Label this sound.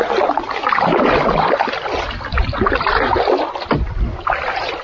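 canoe paddling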